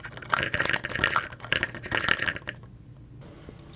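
Handling noise: rustling and light clattering, about two seconds long, starting about half a second in and dying away to a low background.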